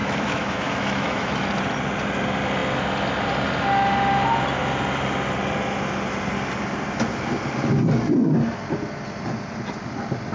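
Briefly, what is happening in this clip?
John Deere tractors' diesel engines running steadily under load as their front-end loaders scoop and dump dirt.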